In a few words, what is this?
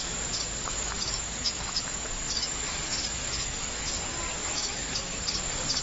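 animal calls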